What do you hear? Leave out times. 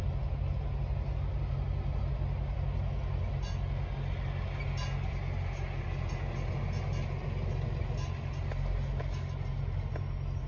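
Truck engine and road noise heard from inside the cab while driving: a steady low drone, with a few faint clicks and rattles now and then.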